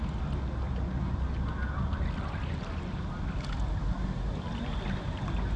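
Steady low outdoor rumble, with faint distant sounds of the city on top of it.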